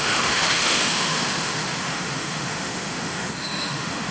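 Steady outdoor hiss, swelling into a brief rustle about a second in.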